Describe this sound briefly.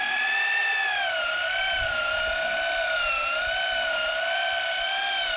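A motor whining steadily, its pitch drifting slowly up and down.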